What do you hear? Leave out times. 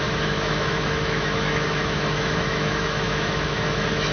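Bosch WAT28370GB front-loading washing machine spinning its drum at a steady speed during an intermediate spin between rinses, wringing water from the load. The motor and drum give a steady hum with a few held tones.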